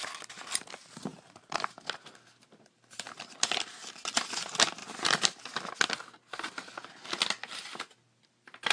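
Paper mail envelope being torn open and handled: irregular bursts of tearing and crinkling paper, busiest in the middle, with a brief pause near the end.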